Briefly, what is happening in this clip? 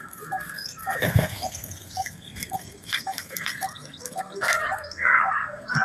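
House crows flapping their wings as they hop and land among the flock.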